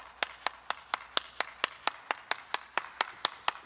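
Camera shutter firing over and over in a rapid burst, an even run of sharp clicks at about four a second.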